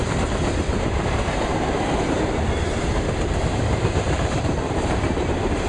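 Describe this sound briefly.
Loaded coal hopper cars of a freight train rolling past, with a steady rumble and clatter of steel wheels on the rails.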